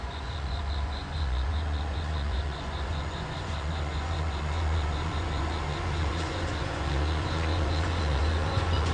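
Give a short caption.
A multiple tie tamper's diesel engine running as the machine moves slowly along the track, a low rumble that grows louder as it comes closer. A rapid pulsed insect chirping carries on above it.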